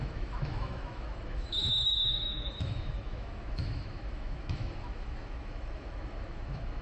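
A referee's whistle blows one high, clear blast lasting about a second, starting about two seconds in. Around it, a volleyball is bounced on the hardwood gym floor several times, giving dull thumps.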